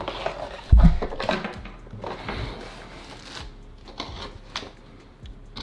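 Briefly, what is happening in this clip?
A cardboard box being opened and its packaging handled: scattered rustling and crinkling.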